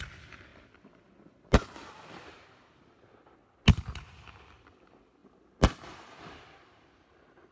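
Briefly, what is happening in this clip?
BoomWow 'Cowboy Fight' 9-shot consumer firework cake firing shell after shell.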